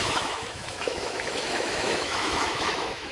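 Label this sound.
waves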